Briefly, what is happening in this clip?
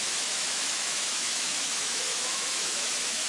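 Bell-jet water fountain, its many dome-shaped water films pouring steadily into the pool: a loud, even rush of splashing water.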